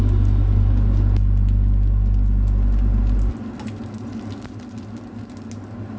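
Dried fish frying in hot oil in a pan: a steady sizzle with many small crackles. A low steady hum runs underneath and cuts off suddenly about three seconds in, leaving the sizzle alone and quieter.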